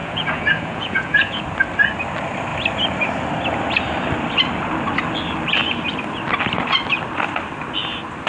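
Domestic helmeted guinea fowl foraging, giving many short, high chirping calls, with scattered sharp clicks and rustles that grow busier in the second half.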